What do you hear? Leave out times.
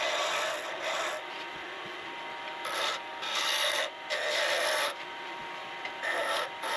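A hand-held turning tool cutting a spinning bolly gum pen blank on a Woodfast wood lathe.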